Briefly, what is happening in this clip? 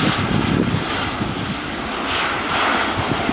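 Jet airliner engines running as airliners roll along a runway.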